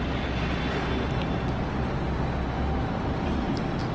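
Steady low rumbling background noise of a parking garage, with a few faint clicks near the end as the elevator doors open.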